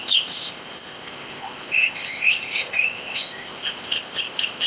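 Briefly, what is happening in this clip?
Small birds chirping and trilling: short high chirps and quick trills of evenly repeated notes, coming in clusters with short pauses between them.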